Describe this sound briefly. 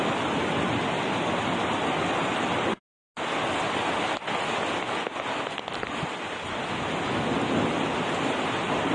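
Steady heavy rain falling on hop vines, grass and wet pavement, with scattered sharper drop hits.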